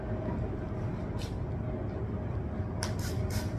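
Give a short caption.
Steady low room hum.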